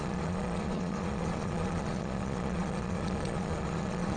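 Steady low background hum with a faint hiss, and a couple of faint clicks about a second and a half and three seconds in.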